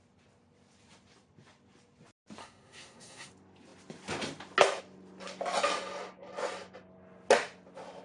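Orange plastic wheel chocks clattering, knocking and scraping on a concrete floor as they are set down and pushed against the tires, with a couple of sharp knocks about four and a half and seven and a half seconds in.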